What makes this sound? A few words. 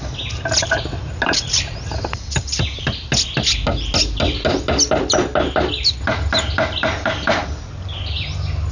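wooden poles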